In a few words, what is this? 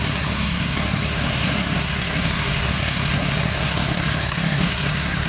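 edger engine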